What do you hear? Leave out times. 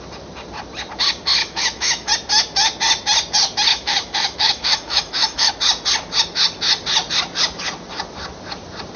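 European green woodpecker chick begging at the nest hole.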